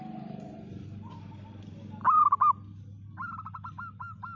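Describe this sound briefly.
Zebra dove (perkutut) cooing.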